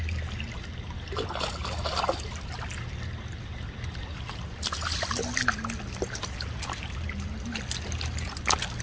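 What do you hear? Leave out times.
Water splashing and trickling over a steady low rumble.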